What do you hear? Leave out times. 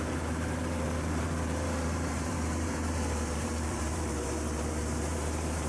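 Tracked snowcat's diesel engine running under load with a steady whine while it drags a tree.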